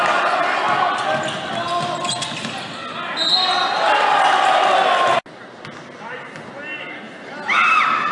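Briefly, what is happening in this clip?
Crowd in a gymnasium cheering and shouting during a basketball game, the ball bouncing on the court, everything echoing in the large hall.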